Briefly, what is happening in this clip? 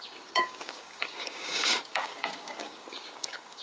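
Close-up eating sounds: chopsticks and a wooden spoon clicking against a plate, with chewing and mouth sounds in between. A few short slurps stand out.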